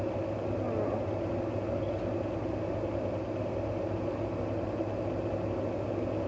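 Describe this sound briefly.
A steady, unchanging background hum with no distinct events.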